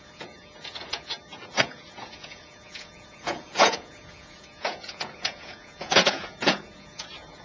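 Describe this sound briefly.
Irregular clicks, knocks and clunks of a camper's storage drawers, cupboard latches and hatch door being handled, played back at double speed.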